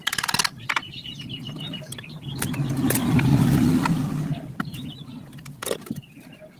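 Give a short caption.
Sparse light clicks and metallic clinks of small engine parts and tools being handled.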